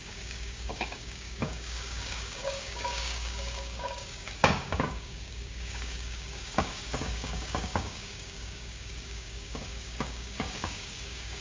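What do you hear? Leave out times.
Sliced mushrooms sizzling in hot oil in a nonstick frying pan as they sauté toward golden brown, stirred and pushed around with a silicone spatula. Steady sizzle with scraping and a few sharp knocks of the spatula against the pan.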